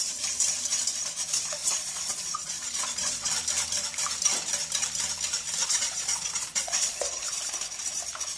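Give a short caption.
Wire whisk beating eggs in a stainless steel bowl.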